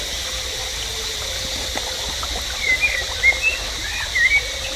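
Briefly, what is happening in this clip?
Forest ambience: a steady high insect drone with clusters of short bird chirps coming and going. A few faint knocks of a knife on a wooden cutting board.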